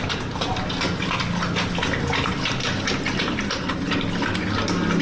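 Pit bulls lapping milk from a plastic basin: a quick, irregular run of wet laps and slurps.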